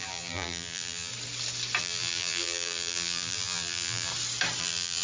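Chicken tenders frying in a pan on a gas stove: a steady sizzle, with a few sharp clicks along the way and a low steady hum underneath.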